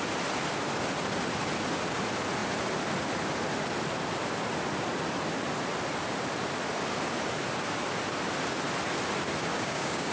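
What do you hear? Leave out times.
Ocean surf breaking on a beach: a steady wash of waves and foam with no single crash standing out.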